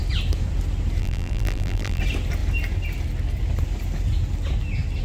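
Birds calling: short, scattered chirps and quick gliding calls, over a steady low rumble.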